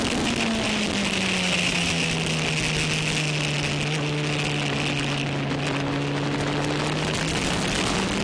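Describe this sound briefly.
Suzuki GSX-R1000 engine lapping a circuit, heard over heavy wind rush on the microphone.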